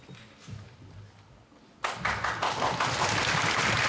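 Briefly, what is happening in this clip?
Concert audience applause.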